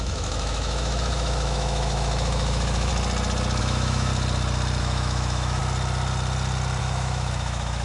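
2023 Ural sidecar motorcycle's air-cooled boxer twin running at a steady high idle, just after a cold start.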